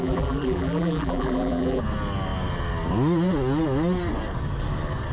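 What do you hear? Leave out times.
Husqvarna motocross bike's engine heard from on board, revs rising and falling again and again as the throttle is worked through ruts and corners, over wind and rumble from the sandy track.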